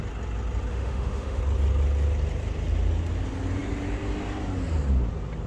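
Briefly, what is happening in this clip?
A motor vehicle driving past on the street.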